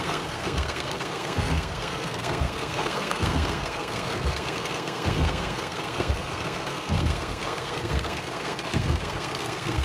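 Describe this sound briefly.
Heavy rain drumming on a car's roof and windshield.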